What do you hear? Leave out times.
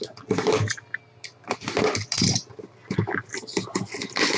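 Handling noise of trading cards and a hobby box: a few sharp knocks and clatters as card packs and the box are set down and picked up on the table.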